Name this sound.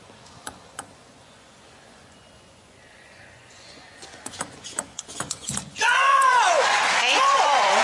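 cheering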